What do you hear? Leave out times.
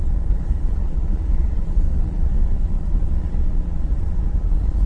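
Car engine running steadily, a low rumble heard from inside the cabin, with a few faint clicks.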